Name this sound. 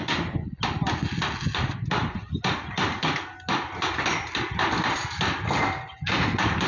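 hammer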